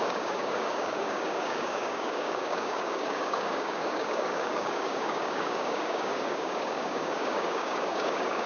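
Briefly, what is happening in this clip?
Fast river current rushing over rapids: a steady, even wash of whitewater.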